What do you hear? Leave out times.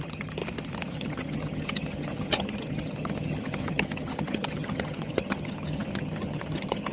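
Portable butane canister stove burning steadily under a kettle, with scattered sharp clicks.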